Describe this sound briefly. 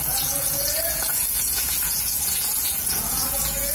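Shallots, garlic, ginger and curry leaves frying in hot oil in an aluminium pot: a steady sizzle with scattered small crackles and pops.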